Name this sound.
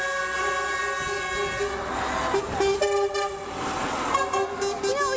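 air horn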